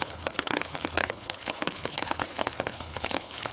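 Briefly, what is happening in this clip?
Firework display in full barrage: a continuous, dense crackle of many rapid pops and bangs.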